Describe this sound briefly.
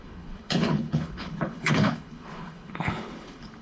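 Hands picking up a sculpting tool and handling a clay figure on a wooden workbench: a few short scrapes and knocks.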